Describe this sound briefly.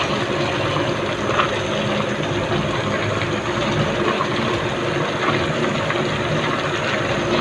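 A pot of chicken noodle soup boiling steadily under napa cabbage leaves, with a few faint clicks as a plastic spatula is pushed through the leaves.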